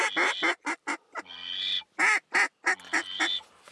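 Duck call blown hard in a rapid series of mallard-hen quacks, to bring circling ducks in. The quacks come several a second, with a longer drawn note about one and a half seconds in, and stop about three and a half seconds in.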